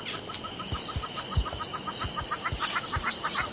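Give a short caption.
Bush ambience: insects hold steady high tones while birds call.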